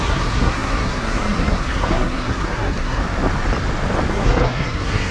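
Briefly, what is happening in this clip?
Wind buffeting the microphone on a moving Honda Activa scooter, over the steady hum of its single-cylinder engine.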